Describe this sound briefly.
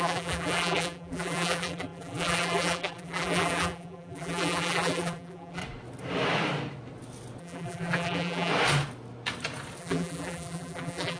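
Small neodymium magnet balls clicking, rattling and snapping together as hands handle a large block of them, with a few sharp loud snaps among the clatter. The audio is played backwards along with the picture.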